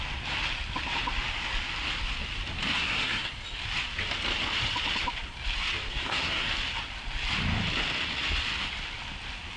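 Blue plastic tarp rustling and crinkling in repeated bursts as it is rubbed over a horse's back and waved around beside her.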